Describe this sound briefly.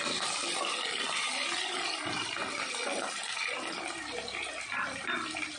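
Chopped onions, green chillies and curry leaves sizzling with a steady hiss in hot oil in a kadai, being fried for upma until they redden. A flat spatula stirs them, with a couple of sharp knocks against the pan.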